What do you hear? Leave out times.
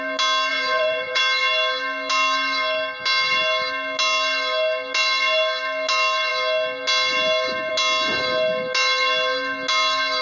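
Bronze church bell swinging in its belfry, its clapper striking at a steady, even pace, each stroke ringing on into the next: the bell rung to call to Mass.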